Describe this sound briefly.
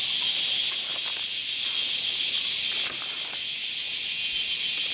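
Loud, steady, high-pitched buzzing chorus of cicadas, with a few faint snaps and rustles of undergrowth.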